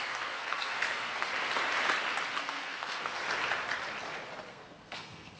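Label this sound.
applause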